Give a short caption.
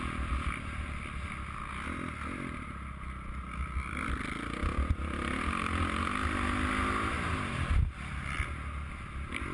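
Honda CRF450 single-cylinder four-stroke dirt bike engine revving up and down over and over, heard from the rider's helmet camera while riding a motocross track. Sharp knocks and clatter come in here and there as the bike hits bumps.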